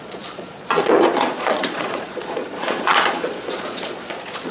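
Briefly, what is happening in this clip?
Hard plastic and metal clattering and knocking as ignition coil packs are handled and pulled from the engine.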